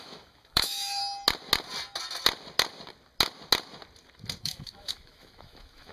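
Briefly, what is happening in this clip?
A string of semi-automatic pistol shots during a practical shooting stage, about fifteen, fired mostly in quick pairs.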